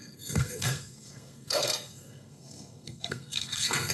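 Steel kitchen knives and packaging being handled around a wooden knife block: a few short clicks and rubs, then a longer run of scraping and rustling near the end.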